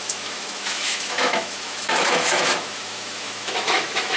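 Plastic model-kit runners in their clear plastic bags rustling and crinkling as they are handled and moved away, in a few short bursts, the loudest about two seconds in.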